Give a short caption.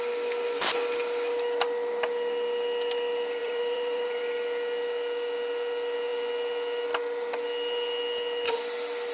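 Metal lathe running with a steady hum, its spindle turning a brass bar in a collet while it is turned and drilled.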